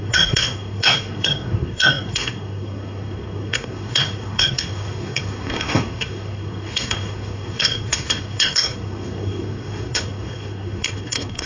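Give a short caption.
Metal spoon clinking against a small glass bowl as an egg is beaten into milk for an egg wash: many sharp clinks with a short ring, at an irregular pace and sometimes in quick runs.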